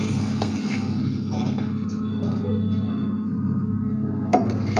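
Metal spatula scraping and clinking against a flat iron tawa and a steel plate as fried fish steaks are lifted off the griddle. The sharpest clinks come right at the start and twice near the end, all over a steady low hum.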